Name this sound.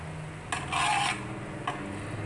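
spoon and pot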